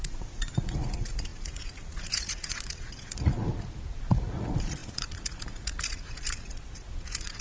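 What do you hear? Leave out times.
A climbing rack of aluminium carabiners and quickdraws on a harness jingling and clinking in bursts as the climber moves up the rock, with a few dull scuffs of movement in between.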